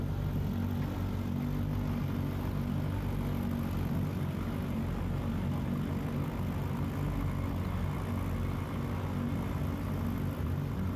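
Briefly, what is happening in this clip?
Antique outboard motor running steadily at cruising speed, pushing a small aluminum boat along.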